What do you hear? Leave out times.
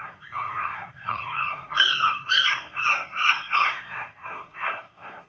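Newborn puppies crying.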